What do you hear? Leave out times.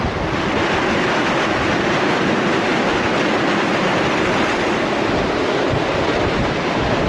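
Sea water rushing and splashing along a sailing catamaran's hull in choppy seas, with wind buffeting the microphone.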